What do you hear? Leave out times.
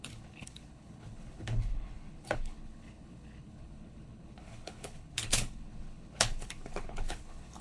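Hands handling trading cards and opening a sealed Upper Deck Ultimate Collection hockey card box.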